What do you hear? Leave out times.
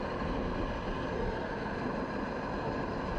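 Eurocopter MH-65 Dolphin helicopter running steadily in a hover, heard up close: a high turbine whine with several steady tones over a constant rush of rotor wash.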